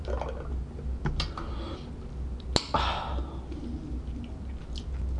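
Close-miked slurping and mouth sounds from sipping a drink carton through a straw, then a sharp tap about three seconds in, followed by a breathy exhale and small wet mouth clicks.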